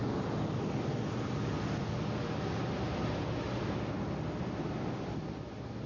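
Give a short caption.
Boeing B-17G's four Wright R-1820 Cyclone radial engines running at cruise, with rushing wind noise, heard from inside the fuselage.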